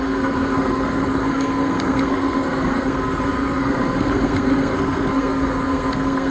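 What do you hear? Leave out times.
Xiaomi Mijia M365 electric scooter riding.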